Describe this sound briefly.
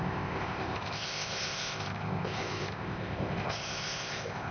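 Small outboard boat motor running steadily.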